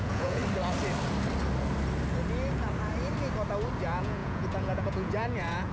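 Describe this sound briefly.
Steady road-traffic noise from cars and minibuses passing close by, with a man talking over it.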